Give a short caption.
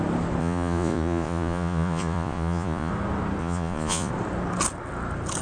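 Crunching bites and chewing on a crisp fried peanut cracker (peyek).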